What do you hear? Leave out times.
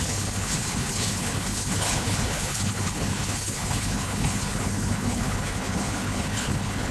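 Rice and browned vermicelli toasting in butter and oil in a stainless steel pot: a faint sizzle and the scrape of a wooden spatula stirring the grains, over a steady low hum.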